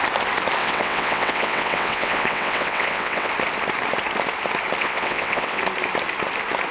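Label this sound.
applause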